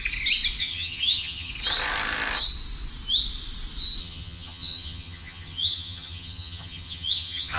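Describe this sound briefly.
Songbirds chirping and trilling: many short, quick, high-pitched phrases repeating and overlapping.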